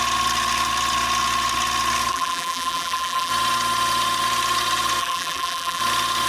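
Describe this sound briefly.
Mini lathe running with its steel headstock gears, a steady mechanical whine with gear noise, while the carriage is fed slowly by the lead screw.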